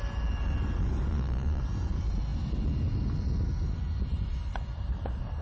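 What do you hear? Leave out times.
Heavy wind buffeting on the microphone, with the faint whine of an electric RC glider's brushless outrunner motor and propeller drifting in pitch as the plane flies.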